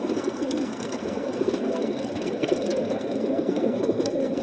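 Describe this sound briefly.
A large flock of racing pigeons cooing together inside the crates of a transport truck, a dense, unbroken mass of cooing with scattered light clicks.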